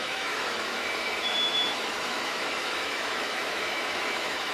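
Handheld hair dryer with a comb nozzle blowing steadily while drying a braid of hair, with a brief high whistle about a second in.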